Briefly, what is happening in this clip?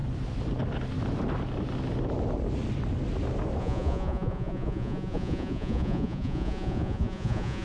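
Leisure boat running at speed: its engine gives a steady low hum under heavy wind rushing on the microphone and the hull splashing through the waves.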